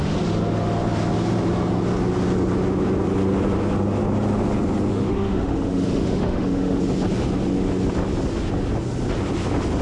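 Fishing boat's outboard motor running steadily at speed as the boat crosses choppy water, with wind buffeting the microphone and water rushing past the hull.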